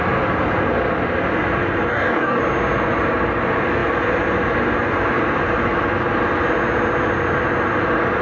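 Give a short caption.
Boeing 737-800's CFM56-7B jet engines at taxi power: a steady loud rush of engine noise with several held whining tones.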